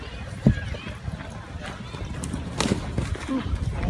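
Horse hooves thudding on arena dirt, with a few sharper knocks, under faint voices of onlookers.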